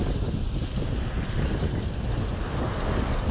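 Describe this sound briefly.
Wind buffeting the microphone over surf breaking on the rocks: a loud, steady rush of noise.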